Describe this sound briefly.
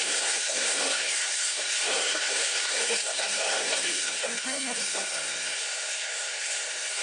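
Food frying in hot oil in a pan: a steady sizzle while it is stirred, with a few light knocks.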